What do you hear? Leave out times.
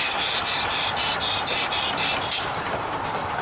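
12¼-inch gauge Exmoor-built miniature steam locomotive and its passenger train running at a distance.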